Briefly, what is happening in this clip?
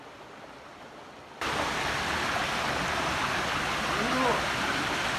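Shallow rocky stream rushing over stones in a steady wash of water noise.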